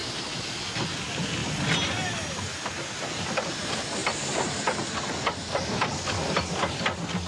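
Nilgiri Mountain Railway steam locomotive hissing steam, with metallic clanks from its wheels and rods that begin about three and a half seconds in and quicken to several a second.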